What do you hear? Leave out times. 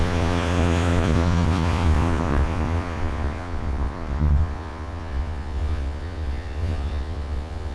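Street traffic: cars driving past on a road.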